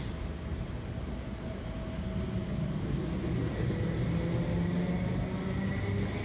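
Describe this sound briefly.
MTR East Rail Line Metro-Cammell electric train (refurbished MLR stock) passing through a station platform without stopping: a steady, loud rumble of wheels on rails.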